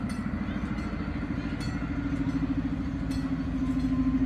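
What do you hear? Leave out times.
Zooliner miniature train passing.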